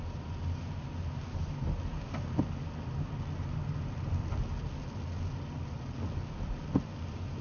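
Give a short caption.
Rain on a car, heard from inside the cabin, over the low, steady rumble of the car driving on a wet road.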